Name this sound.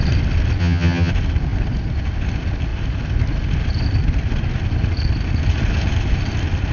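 wind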